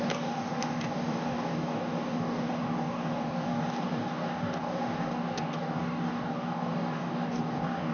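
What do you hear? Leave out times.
A steady machine hum, with scattered light clicks and taps of metal parts being handled.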